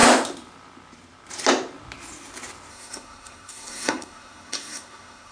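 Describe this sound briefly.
Meat cleaver chopping through an apple and striking a bamboo cutting board: three chops, the first the loudest.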